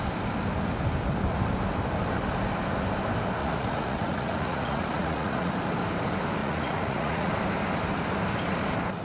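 Tank truck's engine running steadily, mixed with a rushing outdoor noise. The higher part of the sound drops away shortly before the end.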